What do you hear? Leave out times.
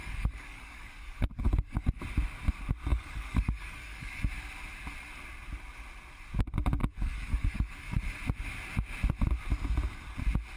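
Wakeboard planing fast across lake water behind a cable tow: a steady hiss of water spraying off the board, with frequent irregular low thumps.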